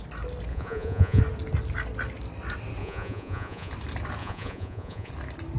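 Domestic ducks quacking in short calls while one splashes in a small plastic tub of water, with a low thump about a second in.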